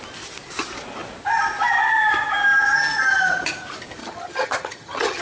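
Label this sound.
rooster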